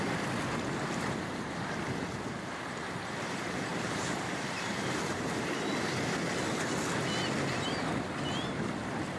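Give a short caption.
Steady wind buffeting the microphone over the rush and lapping of choppy river water.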